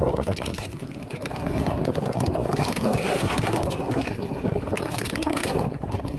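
Wind buffeting the microphone: a steady, loud, uneven rumble.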